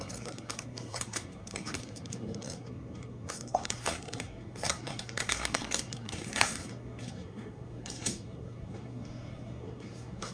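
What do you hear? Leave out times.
Scissors snipping a foil booster pack of Pokémon cards open, the wrapper crinkling and tearing in short crackles.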